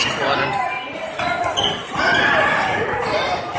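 Players and spectators talking over one another in an echoing gymnasium, with a short, sharp high chirp just after the start.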